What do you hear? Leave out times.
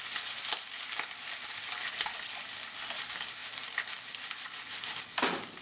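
Chicken pieces sizzling in oil in a nonstick frying pan over a gas flame: a steady frying hiss. A few sharp knocks come through it as the pieces are stirred with chopsticks.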